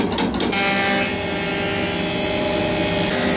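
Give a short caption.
Woodworking power tool running on wood.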